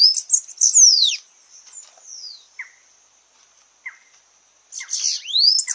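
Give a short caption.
Bananaquits singing.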